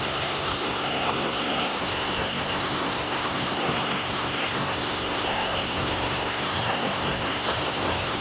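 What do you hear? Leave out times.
Steady background hiss with a continuous high-pitched whine.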